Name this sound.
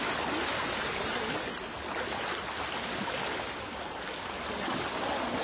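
wind and waves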